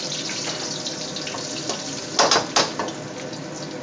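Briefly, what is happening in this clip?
Garlic crackling and spitting in hot oil in a wok.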